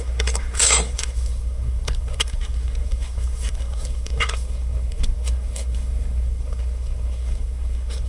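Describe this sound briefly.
Metal tweezers and a pry tool clicking and scraping against an iPhone 7 Plus's metal housing and battery while digging out the battery's adhesive tape.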